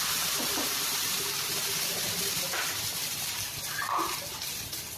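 Uttapam batter sizzling faintly on a hot tava: a steady hiss that slowly dies away, with a brief faint sound about four seconds in.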